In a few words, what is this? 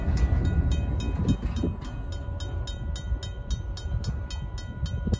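freight train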